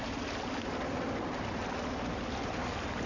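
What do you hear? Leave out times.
MV-22 Osprey tiltrotor in flight, nacelles tilting up from airplane toward helicopter mode: a steady rotor and engine drone with a deep low rumble, mixed with wind noise on the microphone.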